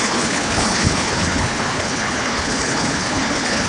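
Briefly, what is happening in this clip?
Shallow stream running over rocks: a steady rush of water, with a few short low thumps on the microphone.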